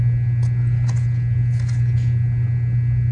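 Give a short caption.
A steady low hum.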